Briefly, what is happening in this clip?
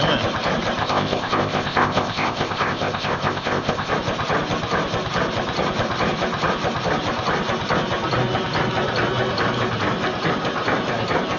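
Old stationary engine running steadily, with a fast, even knocking beat.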